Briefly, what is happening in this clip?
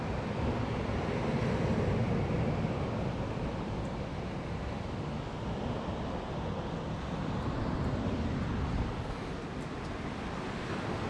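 Black Sea surf washing steadily onto a pebble beach.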